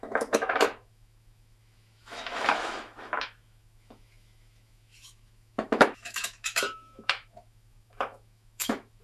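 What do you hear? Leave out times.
Small metal bandsaw parts (bolts, guide blocks and bearings) clinking and knocking as they are taken apart by hand and set down on a wooden workbench, in irregular sharp taps.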